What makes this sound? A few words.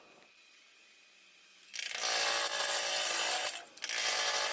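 wood lathe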